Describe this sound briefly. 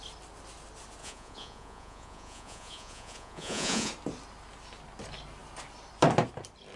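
Handling clicks.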